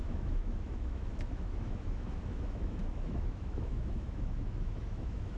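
Wind buffeting the microphone: a steady low rumble that swells and dips.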